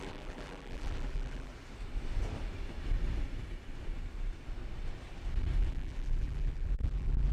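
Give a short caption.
Slow freight train of stake wagons loaded with large steel pipes rolling past.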